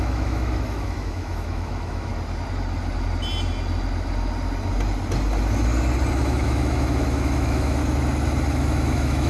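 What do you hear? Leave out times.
Heavy diesel engine of earth-moving or logging machinery running steadily.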